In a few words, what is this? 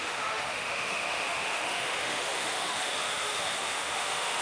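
vehicle engine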